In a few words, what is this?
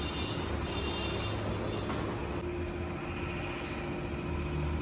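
workshop machinery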